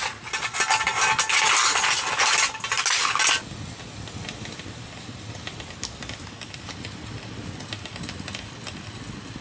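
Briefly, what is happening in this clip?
Scallops in their shells tipped from one pan into a hot pan on a gas stove.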